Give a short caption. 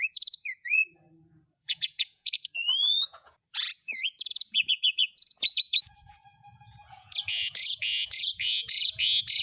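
Asian pied starling singing. It starts with a run of short rising whistled notes and varied whistles and slides.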